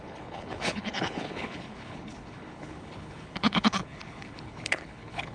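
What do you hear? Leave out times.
Goats bleating.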